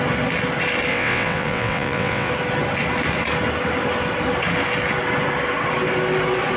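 Stick (arc) welder striking short arcs on a broken bolt stub to build weld up on it: three bursts of crackling hiss with a sharp snap in the middle one, over a steady hum.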